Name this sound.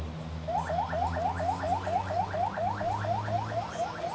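siren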